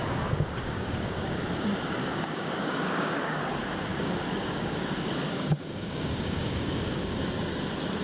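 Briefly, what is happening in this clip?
Steady rush of water pouring over a concrete canal spillway weir.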